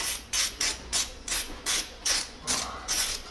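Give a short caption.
Ratchet head of a torque wrench clicking as motorcycle handlebar clamp bolts are run down in short back-and-forth strokes.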